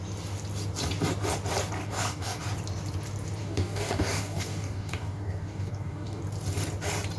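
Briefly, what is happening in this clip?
Chef's knife cutting raw chicken leg meat on a plastic cutting board.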